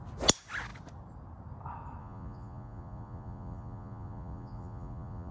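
Golf driver swung at a teed ball: a short whoosh of the club, then the sharp crack of the club face striking the ball about half a second in.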